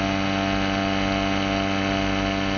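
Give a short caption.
Paramotor engine and propeller running at a steady throttle in flight, one unchanging engine note.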